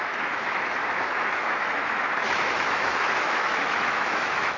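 Audience applauding: dense, steady clapping that grows a little fuller about halfway through and dies away right at the end.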